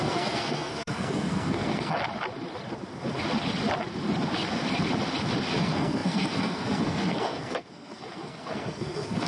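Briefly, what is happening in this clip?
Wind buffeting the microphone and waves slapping and splashing against the hull of a small open boat on a choppy sea.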